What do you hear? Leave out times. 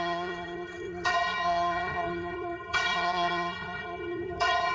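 Church bells swung and rung.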